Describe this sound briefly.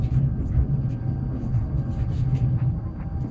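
Inside an electric commuter train running between stations: a steady low rumble of wheels on track that swells and eases, with scattered clicks and a faint steady high whine.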